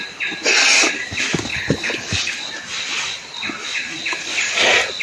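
Soil and dry leaves scraping and rustling as a hand digs into a burrow in the ground, in two short bursts, about a second in and near the end, with a few small scratches between. Behind it, short chirps repeat steadily at about two a second.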